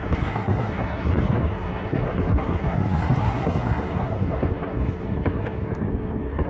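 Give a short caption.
A fireworks display.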